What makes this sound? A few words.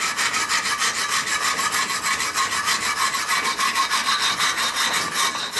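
wire brush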